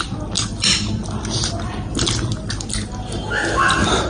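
A person chewing and biting into food, with two sharp clicks about a second apart near the start.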